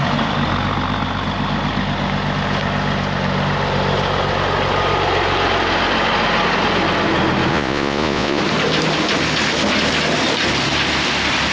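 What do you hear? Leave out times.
Diesel semi truck running as it hauls a loaded lowboy trailer, with road and wind noise.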